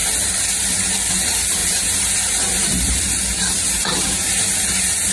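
Onion, tomato and ginger masala sizzling in a hot karahi as a metal ladle stirs and scrapes through it, with one sharp clink of the ladle against the pan about three and a half seconds in.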